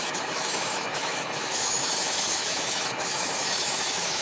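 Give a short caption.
A turning chisel cutting a spinning wooden sofa leg on a wood lathe.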